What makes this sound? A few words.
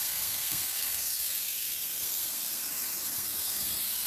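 water spray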